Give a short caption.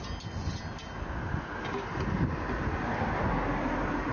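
Crepe batter hissing on a hot crepe griddle as it is ladled on and spread thin with a wooden spreader, over a steady low rumble.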